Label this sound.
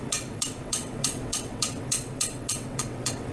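clicks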